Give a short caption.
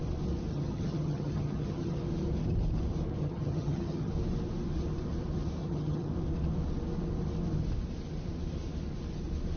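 Car cabin noise while driving at motorway speed: a steady low rumble of tyres and engine.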